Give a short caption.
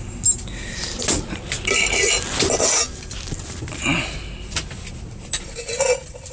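Light metal utensils, aluminium spoons and a pot, clinking and clattering as they are picked up and knocked together. The knocks are scattered sharp clinks.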